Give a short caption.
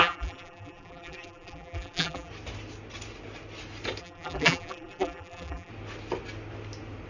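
Metal parts of a boom-stand microscope handled by hand: irregular clinks and knocks as the steel rod and its metal clamp block are worked and set down. A steady low hum runs underneath.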